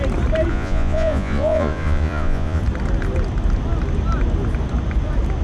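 Distant shouts from youth soccer players on an open field just after a goal, a few short calls in the first two seconds, over a steady low rumble of outdoor ambience.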